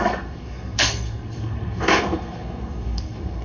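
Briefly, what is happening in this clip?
About five short, sharp knocks and clicks at irregular intervals.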